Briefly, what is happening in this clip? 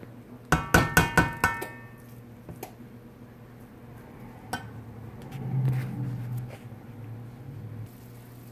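Metal spoon stirring rice in a stainless steel pan, clinking and scraping against the pan with short metallic rings.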